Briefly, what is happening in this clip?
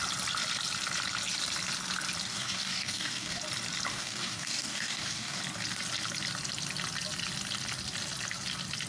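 Two whole fish frying in hot soybean oil in an aluminium wok, with hot oil ladled over them: a steady sizzle full of fine crackling.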